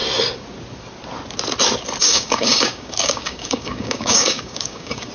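Close-up eating sounds of spicy crayfish: shells crackling and tearing in the fingers, with wet sucking and chewing at the mouth, in irregular sharp crackles.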